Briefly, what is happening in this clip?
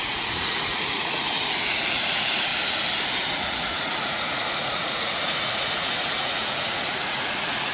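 Waterfall rushing: a steady hiss of falling water.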